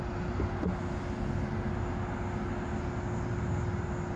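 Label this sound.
traffic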